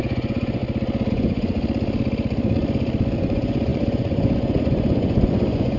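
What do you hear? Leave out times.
Dirt bike engine running under load while being ridden.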